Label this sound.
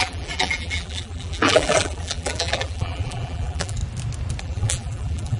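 wood fire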